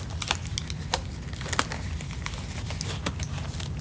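Disposable examination gloves being pulled on and fitted over the hands: faint, irregular crinkling with small sharp clicks and snaps of the thin glove material.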